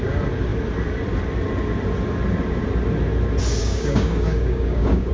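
Taipei Metro Wenhu Line train standing still, heard from inside the car: a steady low hum with a few faint steady tones from the train's equipment. About three and a half seconds in there is a short burst of hiss, followed by a couple of light knocks.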